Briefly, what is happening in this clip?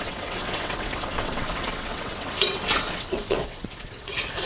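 A hilsa and water-lily-stalk curry simmering quietly in a pot, with a faint steady bubbling hiss.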